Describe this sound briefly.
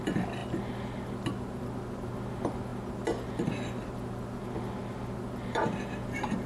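A metal fork clicking and tapping against a ceramic-coated frying pan as fish chunks simmering in marinade are nudged and turned: about ten light, irregular clicks, over a faint steady hum.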